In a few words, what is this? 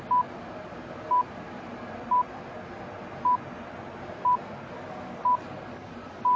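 patient monitor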